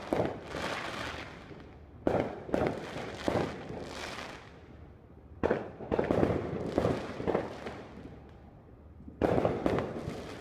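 Fireworks going off: a string of sharp bangs in clusters every couple of seconds, with quieter gaps between.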